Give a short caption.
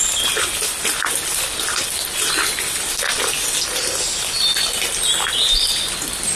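Birds chirping in short scattered phrases over the soft, irregular steps of someone walking on a wet dirt forest path, with a faint hiss in the background.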